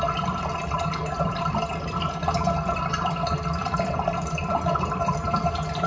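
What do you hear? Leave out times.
Bathtub draining: water running steadily down through the open pop-up drain.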